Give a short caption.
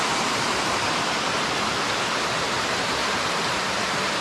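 Steady rushing of fast-flowing mountain water.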